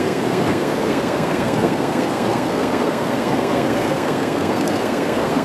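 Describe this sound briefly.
Stream water running steadily over rocks, a continuous rushing with no break.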